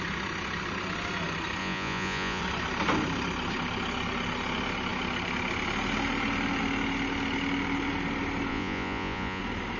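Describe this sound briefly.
Backhoe loader's diesel engine running steadily with a low rumble as the machine drives across the site.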